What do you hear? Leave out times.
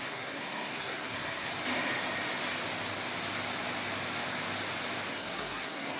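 Crate washer running: water spraying inside the stainless-steel tunnel as a steady rushing hiss, with a faint hum of its pumps and motors underneath.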